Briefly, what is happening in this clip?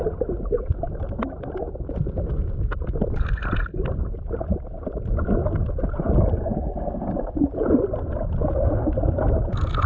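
Muffled underwater sloshing and gurgling of seawater against a GoPro's waterproof housing, with low rumbling surges and soft knocks as the camera moves.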